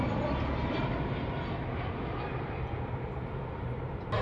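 Jet engines of a Peach Airbus A320 on final approach: a steady roar whose higher part slowly dies away, then a sudden louder roar near the end where the recording cuts to another take.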